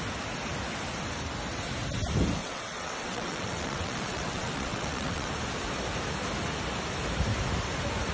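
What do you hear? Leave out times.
Steady rushing of a flood-swollen mountain torrent pouring over boulders, with a few low thumps on the microphone.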